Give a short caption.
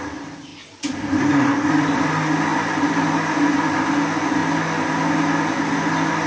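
Electric mixer grinder running steadily with a motor hum, grinding the boiled mustard greens.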